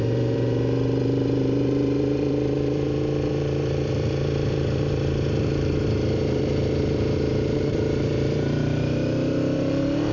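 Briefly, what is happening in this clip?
1987 Honda VFR motorcycle's V4 engine running at a steady note with a slight slow fall in pitch.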